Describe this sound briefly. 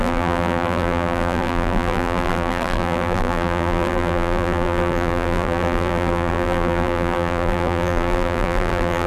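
Scania N230UD double-decker bus heard from inside while under way: the engine and driveline run steadily, with a hum of several held tones over road and tyre rumble.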